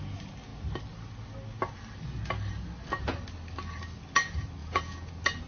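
Fish cake frying in a nonstick pan with a steady sizzle, over a low hum. About ten sharp clinks that ring briefly sound through it and come closer together after the middle.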